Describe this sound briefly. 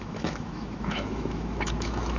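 A man chewing a mouthful of battered fish with his mouth closed: scattered small wet mouth clicks and smacks.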